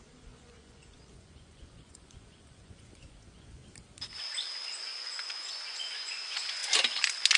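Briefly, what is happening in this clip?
Scattered sharp knocks and clicks.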